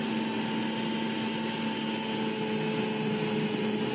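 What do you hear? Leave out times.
Usha food processor's electric motor running at a steady speed, kneading flour, oil and water into a stiff dough in its plastic bowl: a loud, even whine that holds one pitch.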